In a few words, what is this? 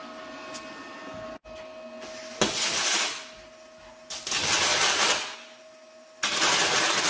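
welder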